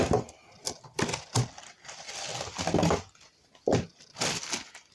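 Clear plastic wrapping crinkling and rustling in four or five irregular bursts as a packaged stick vacuum's body is handled in its cardboard box.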